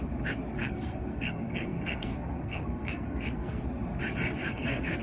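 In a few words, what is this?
fountain pen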